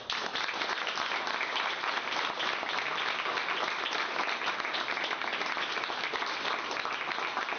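Audience applauding: many hands clapping at once in a dense, even patter that starts suddenly.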